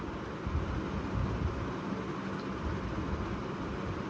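Steady low rumble of a running ceiling fan, with a faint steady hum.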